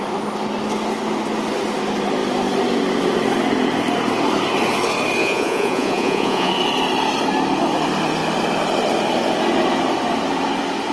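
Steady outdoor background noise with an indistinct murmur, growing a little louder about a second in; no distinct animal call stands out.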